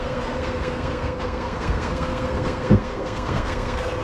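Waterslide ride: a rider's raft sliding through the slide in running water, a steady rushing noise with rapid rattling clicks and a steady hum, and one brief loud sound about two and a half seconds in.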